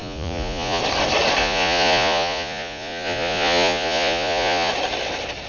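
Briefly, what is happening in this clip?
Skis scraping and hissing over packed snow through a series of turns.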